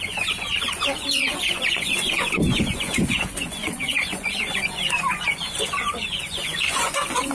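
A flock of young chickens, black Ayam Cemani among them, calling without pause in short high cheeps that fall in pitch, many a second, with a few lower clucks near the end. A dull thump about two seconds in.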